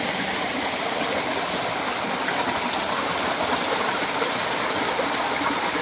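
Small rocky forest stream running steadily, its water spilling down little cascades over boulders into a shallow pool. The sound cuts in abruptly just after the start.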